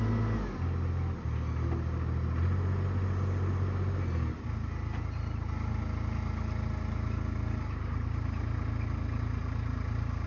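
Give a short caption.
GiANT compact articulated loader's engine running under load, its speed stepping up and down repeatedly as the stump-ripper arm is worked.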